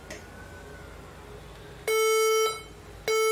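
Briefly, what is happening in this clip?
HP ProBook 440 G7 laptop sounding its startup warning beeps.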